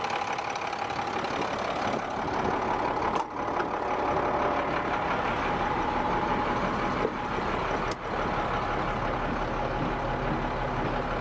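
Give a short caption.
International 4700 truck's engine idling steadily at about 750 rpm.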